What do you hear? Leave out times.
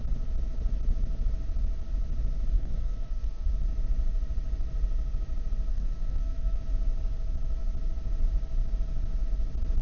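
Helicopter in cruising flight heard from inside the cabin: a loud, steady rumble of rotor and engine with a constant whine held at one pitch.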